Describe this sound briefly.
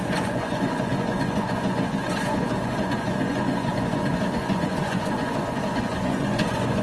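Electric meat slicer (CCONLY RED MS02 with a 4.5 mm blade set) running steadily while slicing flank steak into strips, with scattered light clicks and knocks.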